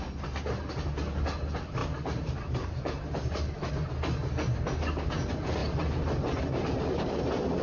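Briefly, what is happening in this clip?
Passenger train running along its track, heard from an open carriage doorway.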